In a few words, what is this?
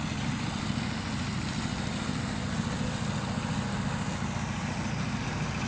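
fish splashing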